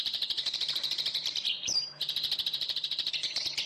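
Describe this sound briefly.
Sparrows giving rapid, dense trains of chirps, the harsh chatter of sparrows fighting.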